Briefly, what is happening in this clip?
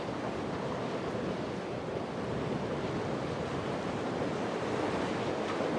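Ocean surf breaking and rushing in rough water, with wind buffeting the microphone.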